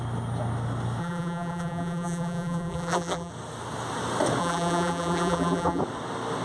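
Metro train standing at a platform with a steady low hum, then its doors open about three seconds in with two sharp clunks; a louder noisy rush follows, with scattered knocks.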